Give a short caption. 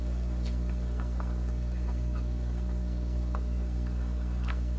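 Scattered light clicks and taps of plastic as the HP-41CV's battery pack is handled and pushed into the calculator's case, over a steady low hum.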